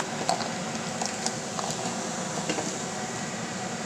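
A sharp knock of cookware at the very start, then a steady kitchen hum and hiss with a few faint light taps.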